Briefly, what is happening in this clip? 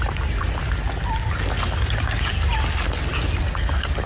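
Macaques feeding and moving close by: a few short, soft calls among scattered sharp clicks and rustles.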